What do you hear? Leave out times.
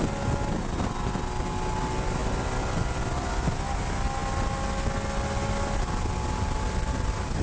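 BMW E92 M3's V8 engine at full throttle, heard from inside the car, rising through the revs with an upshift.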